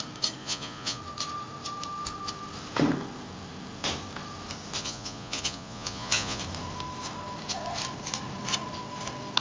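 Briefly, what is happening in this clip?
Small kitchen knife cutting and peeling shallots and garlic held in the hand: irregular, sharp little clicks of the blade through the bulbs.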